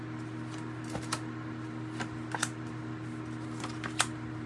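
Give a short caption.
Tarot cards being dealt and laid down on a leather mat.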